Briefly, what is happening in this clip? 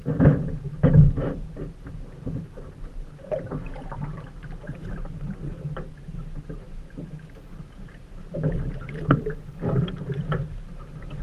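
Small waves lapping and slapping against the metal hull of a small fishing boat.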